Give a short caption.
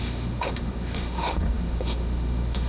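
A metal spoon clicking and scraping against a clear plastic tub as coleslaw is scooped out.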